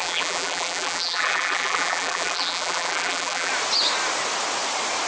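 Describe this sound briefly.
Fledgling Australian magpie calls.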